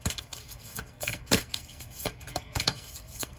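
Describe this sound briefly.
Oracle cards being shuffled by hand.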